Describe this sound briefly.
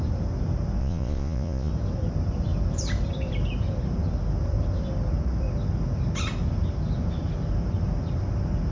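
Steady low outdoor background rumble with a few faint chirps.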